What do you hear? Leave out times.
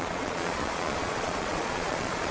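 A river flowing fast: a loud, steady rush of water.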